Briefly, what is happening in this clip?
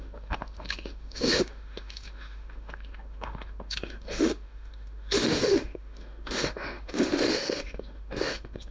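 Close-up eating sounds of spicy noodles with crayfish tails.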